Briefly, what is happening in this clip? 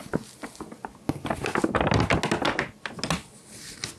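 Stiff, water-damaged magazine pages turned by hand, crackling and crinkling.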